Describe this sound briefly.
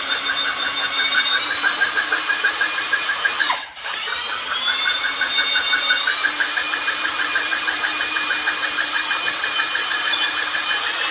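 A cordless drill drives a Malco Turbo Shear attachment through sheet metal, giving a steady high motor whine with a chattering cut. Its pitch steps up a few times as the drill comes up to speed.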